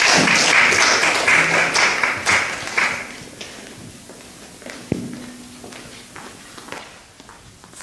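Applause from a small audience, a few people clapping, fading out about three seconds in. About five seconds in comes a single sharp knock with a short low ring, then faint tapping footsteps.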